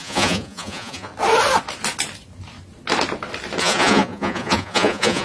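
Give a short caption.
Clear plastic packaging of a salwar suit piece crinkling and rustling as it is handled and opened, in irregular bursts.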